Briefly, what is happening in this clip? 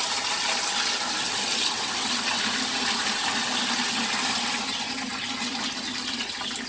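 Tap water pouring steadily into a plastic basin full of mangoes as they are washed by hand.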